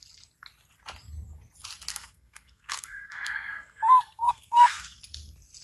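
Small crackles and crinkling from a plastic snack packet and dry leaf litter as a baby macaque handles the packet and moves off. It is followed about four seconds in by three short chirps in quick succession, which are the loudest sounds.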